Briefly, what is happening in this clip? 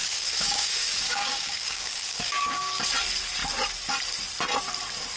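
Fresh curry leaves sizzling in hot coconut oil with browned shallots, ginger and garlic.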